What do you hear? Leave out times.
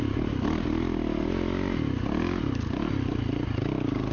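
Yamaha dirt bike engine pulling hard on a woods single-track, revs rising and falling continuously with the throttle.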